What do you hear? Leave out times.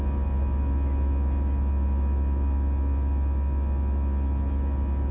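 Steady cabin drone of an Airbus A320 climbing out after takeoff, heard from inside the cabin by the wing-mounted engine: a deep, even rumble of engine and airflow with a steady hum over it.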